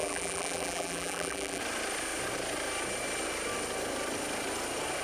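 Air ambulance helicopter lifting off and climbing, its rotor and turbines at flight power: a steady, loud rotor noise with a constant high-pitched turbine whine.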